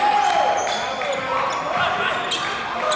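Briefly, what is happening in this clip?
Live game sound on an indoor basketball court: a basketball bouncing on the hardwood with repeated short thuds, mixed with players' and coaches' voices calling out.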